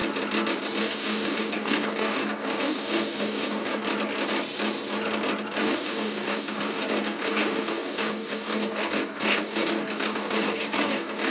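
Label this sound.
drill press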